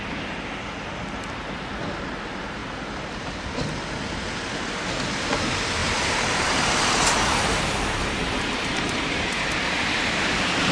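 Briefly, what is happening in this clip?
A passing vehicle.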